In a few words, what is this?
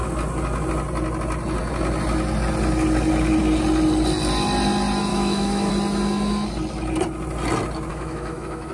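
drill press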